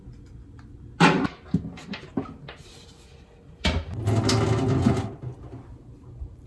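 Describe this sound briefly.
Kitchen handling sounds.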